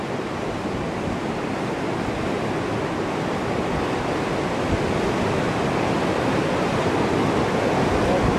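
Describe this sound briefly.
Steady rushing of whitewater churning through the concrete rapids of an artificial slalom course.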